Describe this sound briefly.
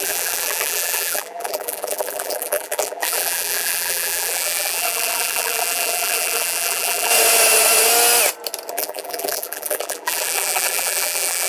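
Ninja Auto IQ blender with its food processor attachment running, processing frozen berries into nice cream.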